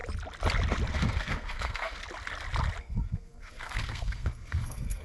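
Hooked largemouth bass splashing and thrashing at the water's surface beside the boat as it is played in, in irregular surges, with a louder splash near the end.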